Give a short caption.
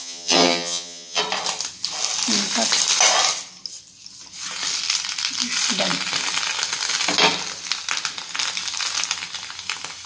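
Banana-leaf parcel sizzling on a hot tawa as it steams, with a few sharp handling knocks and leaf rustles as it is turned over by hand.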